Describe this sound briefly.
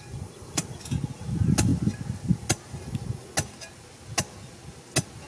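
A metal pipe jabbed repeatedly into hard, dry earth to dig a hole.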